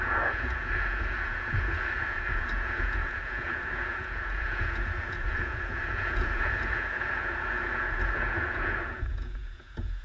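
Plastic sit-on-top fishing kayak being hauled across the beach sand, a steady scraping rumble that stops abruptly about eight and a half seconds in.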